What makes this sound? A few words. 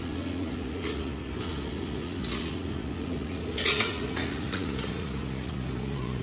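wire bending machine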